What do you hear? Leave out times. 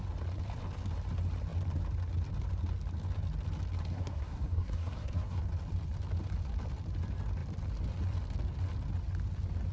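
Heavy rain falling on a car's roof and windscreen, heard from inside the cabin while driving, over a steady low rumble of the car moving along a wet road.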